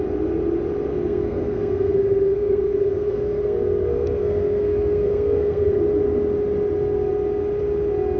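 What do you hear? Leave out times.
Bulk carrier's deck crane machinery running while it works a coal grab over the hold.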